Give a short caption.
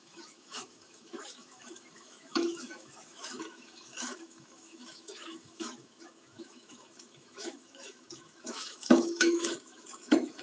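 Spatula stirring shredded chicken in a metal cooking pot, with scrapes and clinks against the pot.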